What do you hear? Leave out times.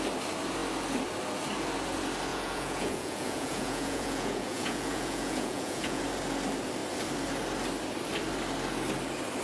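Crawler rotary drilling rig running steadily: a constant mechanical noise with a low throb and a few faint clicks.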